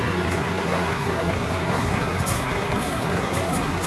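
Large truck engine idling steadily: an even, low rumble with no change in pace.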